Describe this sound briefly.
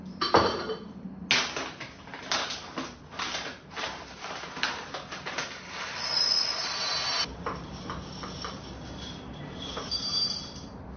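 Kitchen work: dishes, utensils and containers knocking and clattering in a series of short, irregular clicks, with a couple of brief stretches of steady hiss.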